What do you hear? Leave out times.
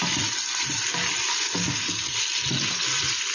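Onions, garlic and chopped tomatoes sizzling in hot oil in the inner pot of an electric pressure cooker, with a spatula scraping and stirring through them in short repeated strokes.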